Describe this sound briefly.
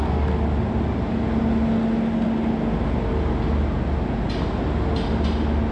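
Trains standing at a station platform with their engines running: a steady hum over a low rumble.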